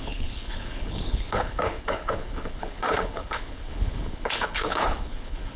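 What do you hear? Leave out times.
A screwdriver and small screws clicking and clattering against the plastic housing of a small portable air compressor as its inner cover is unscrewed and lifted off.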